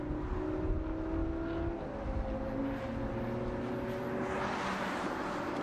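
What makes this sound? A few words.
car engine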